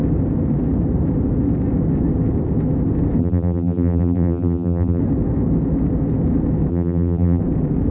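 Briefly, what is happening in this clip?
Steady cabin noise of an Airbus A320-214 in descent, heard inside the cabin: the CFM56 engines and the rush of air over the fuselage make an even, deep noise with a steady hum under it, unchanging throughout.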